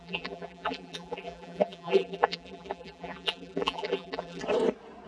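Close-miked chewing of soft, sticky glutinous rice balls: irregular wet mouth clicks and smacks, with a couple of louder smacks about one and a half seconds in and near the end.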